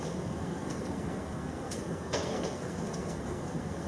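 Steady low room hum, with a few faint keyboard keystrokes as code is typed, and a short louder rustle a little over two seconds in.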